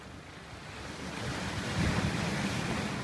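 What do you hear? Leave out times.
A sea wave breaking and washing up a stony beach.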